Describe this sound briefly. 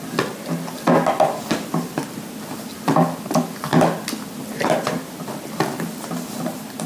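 A small dog pawing and mouthing at a wooden tray and a plastic lip balm sphere, making faint, irregular clicks and knocks.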